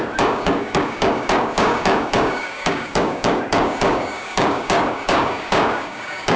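Repeated hammer blows, about three a second, each sharp strike with a short ring after it, broken by two brief pauses.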